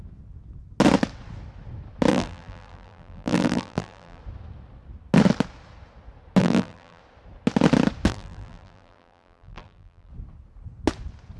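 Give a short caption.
Daytime fireworks display.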